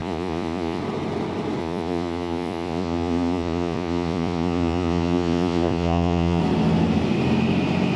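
A city bus running, heard from on board: steady engine and road noise. The engine note grows louder and stronger about halfway through as the bus pulls along.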